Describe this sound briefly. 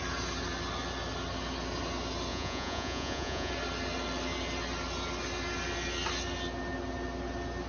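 Grizzly G1033X 20-inch planer running with a steady motor hum.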